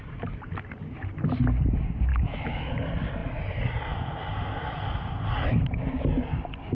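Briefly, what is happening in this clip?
Water sloshing and splashing around a canoe as it capsizes and floods, heard through a camera partly underwater, so it sounds muffled, with many irregular knocks and splashes.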